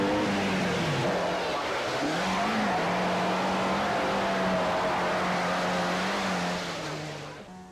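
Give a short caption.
Rally car engine running hard at high revs on a gravel stage, with the revs dropping and picking up again at gear changes.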